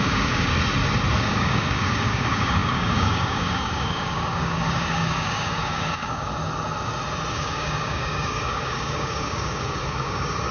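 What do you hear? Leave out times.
Airbus A320 jet engines running at taxi power as the airliner rolls past.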